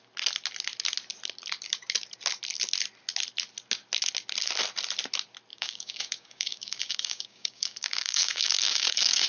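Clear plastic protective sleeve being peeled and pulled off a new keyboard, crinkling and crackling in irregular bursts. It is loudest and densest near the end.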